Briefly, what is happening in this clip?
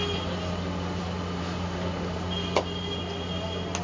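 Steady low hum of the stall's burners under the iron frying pans, with several sharp metal clinks of a skimmer and a blade against the pans.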